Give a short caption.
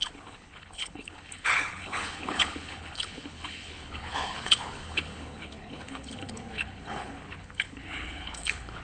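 Close-miked eating sounds of a man chewing satay and soto: wet chewing and biting with occasional sharp clicks and smacks.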